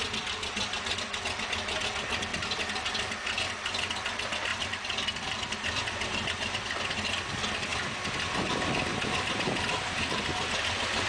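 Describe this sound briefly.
The 350 cubic inch V8 of a Ford Popular gasser drag car idling steadily.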